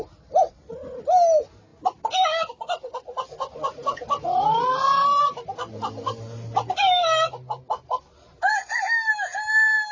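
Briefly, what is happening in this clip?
A man imitating a chicken with his voice: a run of short clucks.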